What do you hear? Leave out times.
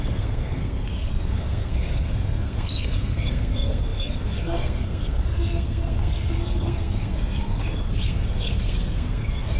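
Outdoor ambience: a steady low rumble with scattered bird chirps and calls and a thin, steady high tone.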